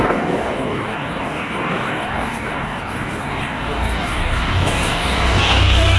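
Road traffic on a busy city street, swelling near the end with a low rumble as a vehicle passes close.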